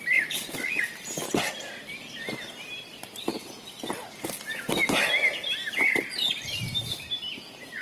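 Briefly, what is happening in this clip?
Small songbirds chirping and singing in repeated short phrases throughout, with scattered crunches and scuffs of feet moving on gravel.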